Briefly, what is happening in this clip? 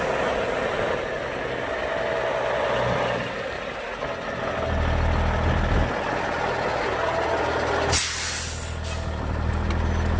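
The Cummins N14 Plus inline-six diesel of a 1999 Peterbilt 378 idling steadily.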